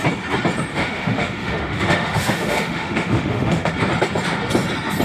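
Passenger coaches of a departing express train rolling along the track, heard from aboard: a steady rumble with wheels clicking over rail joints a few times each second.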